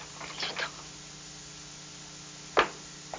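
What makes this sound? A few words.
knocking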